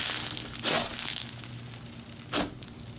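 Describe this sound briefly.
Crunchy micro floam slime squeezed and stretched by hand, giving repeated bursts of crackling crunches from the foam beads.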